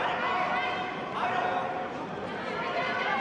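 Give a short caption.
Several voices shouting and calling out over one another in a large sports hall: sideline shouting during a wrestling bout.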